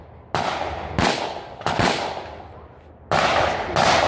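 A string of 9mm shots from a Beretta 92 Inox pistol, irregularly spaced about half a second to a second apart, each sharp report trailing off in a short echo.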